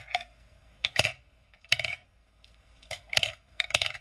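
Nail art brushes dropped one at a time into a clear acrylic brush holder, clacking against the plastic and each other: about half a dozen sharp, irregularly spaced clicks.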